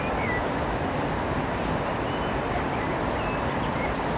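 A few short, faint bird chirps scattered over steady background noise.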